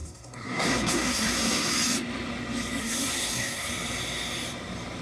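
Hose-fed tailor's steam iron hissing as it presses a suit jacket's body panel flat. The hiss starts about half a second in and tails off near the end.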